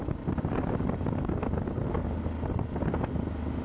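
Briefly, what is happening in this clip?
Motorcycle engine running steadily at low road speed, with wind rumbling and crackling on the microphone.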